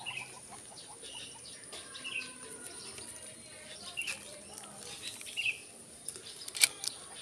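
A small bird chirping in short calls, one about every second, over a faint steady background. A single sharp click comes near the end.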